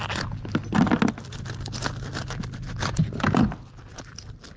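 Rusty steel nails clinking and scraping as gloved hands pull them off a fishing magnet into a box, with two louder metallic clunks about a second in and again about two and a half seconds later.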